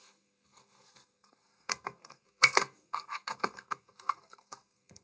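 A screwdriver scraping and clicking against a screw and the circuit board in a small plastic enclosure. Faint scratchy rubbing comes first, then a run of sharp clicks and scrapes from about one and a half seconds in, the loudest one near the middle.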